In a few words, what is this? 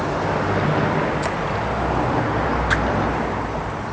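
car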